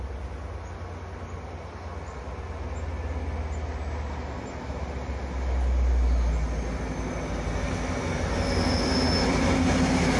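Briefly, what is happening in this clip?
Exo commuter train of bi-level passenger coaches passing close by.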